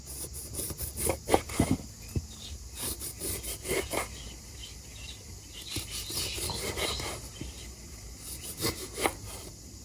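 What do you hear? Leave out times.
Chef's knife slicing an onion on a wooden cutting board.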